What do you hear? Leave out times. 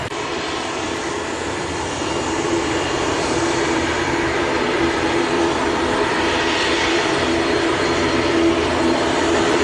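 MD-80-series airliner's rear-mounted Pratt & Whitney JT8D turbofans running with a steady jet drone and a constant hum underneath.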